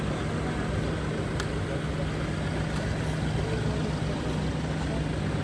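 Steady low hum of an engine running at idle, with a constant low tone and a light tick about one and a half seconds in.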